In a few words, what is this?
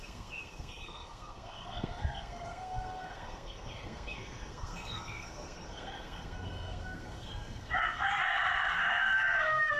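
rooster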